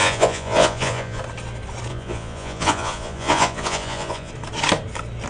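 Hands handling and opening a cardboard trading-card hobby box: scattered scrapes, taps and crinkles of cardboard and wrapping, over a steady low hum.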